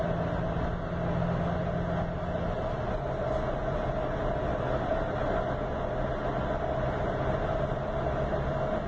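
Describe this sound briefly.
Scania K410 coach's rear-mounted diesel engine running steadily, with a steady higher tone above the engine note.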